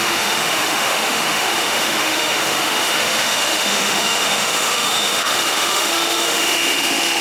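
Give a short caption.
Translohr STE6 rubber-tyred tram passing, its electric drive giving a steady whine over rolling noise.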